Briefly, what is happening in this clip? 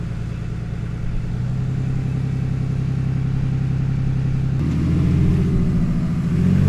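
Vehicle engine running under load during a winch recovery of a stuck pickup, its revs stepping up and down.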